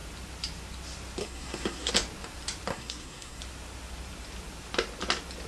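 Plastic puzzle-cube pieces clicking and clattering faintly as they are handled and pushed into a partly assembled 3x3x6 cube, with a cluster of clicks about two seconds in and another about five seconds in.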